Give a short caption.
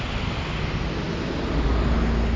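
Wind rushing over a head-mounted camera's microphone during a bicycle ride, a continuous noisy rush.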